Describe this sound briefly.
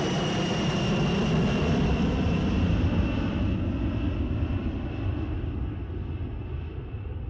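B-52H Stratofortress's eight turbofan engines at takeoff power.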